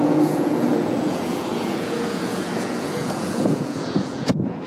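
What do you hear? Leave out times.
Street traffic.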